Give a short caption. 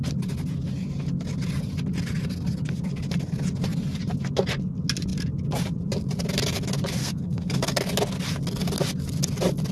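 Snap-off utility knife scraping and cutting through corrugated cardboard, in many short strokes with scattered clicks as the sheet is handled, over a steady low hum.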